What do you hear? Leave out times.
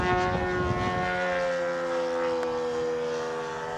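Engine and propeller of a radio-controlled Hellcat scale model in flight.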